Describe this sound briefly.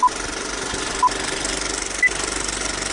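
Film projector clattering steadily under a film-leader countdown.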